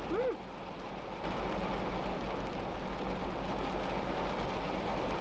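Steady rain on the roof of a parked car, heard from inside the cabin; it gets abruptly louder about a second in.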